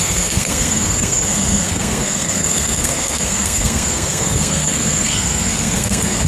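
Insects trilling steadily in one continuous high-pitched tone, over a low background rumble, with a few faint clicks.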